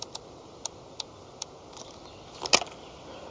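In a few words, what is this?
camera shutter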